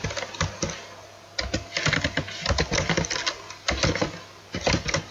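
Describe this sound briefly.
Typing on a computer keyboard: rapid runs of keystrokes in bursts, broken by short pauses.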